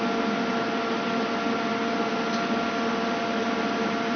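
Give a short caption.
TIG welder running while welding a 304 stainless exhaust pipe to a catalytic converter.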